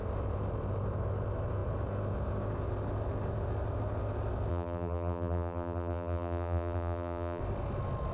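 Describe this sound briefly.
Coleman CT200U minibike's single-cylinder engine with an RLV silencer, running steadily at road speed, with wind rushing over the microphone.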